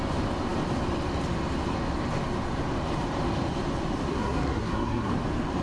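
Steady running rumble of a moving vehicle, with a few short high tones near the end.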